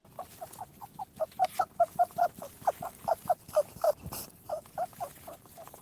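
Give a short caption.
Birds chirping, broken by three loud hissing bursts.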